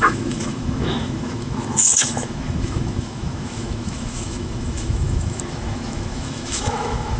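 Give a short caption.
A young dog and two eight-week-old puppies at play, making short sharp dog sounds.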